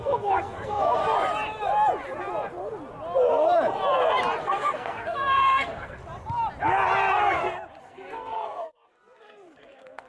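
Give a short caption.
Touchline shouting at a Gaelic football match: several men's voices calling out and urging on players, overlapping.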